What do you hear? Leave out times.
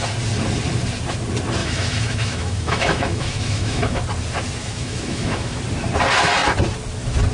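A moist baby wipe rubbed over a painted paper journal page, spreading and blending the paint. It gives a few short scratchy strokes.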